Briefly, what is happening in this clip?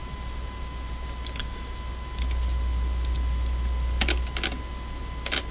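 Scattered short clicks of computer keys and a mouse, some in quick pairs, over a steady low electrical hum.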